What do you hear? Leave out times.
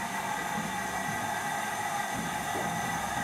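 LMS Black Five 4-6-0 steam locomotive standing at a station platform, with steam hissing steadily from it and people talking nearby.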